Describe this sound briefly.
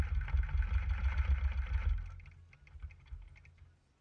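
Longarm quilting machine stitching along an acrylic ruler, its motor and needle running with a low rumble and a whir.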